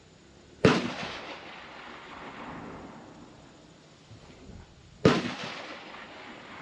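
Two loud gunshots about four and a half seconds apart, each followed by an echo that fades over about a second.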